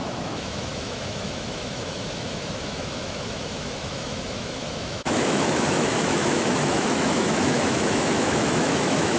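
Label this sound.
river rapids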